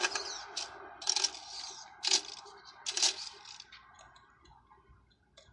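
Electric RC touring car driven in short throttle bursts on asphalt: a string of brief, sharp whirring bursts, about one a second, fading over the last couple of seconds.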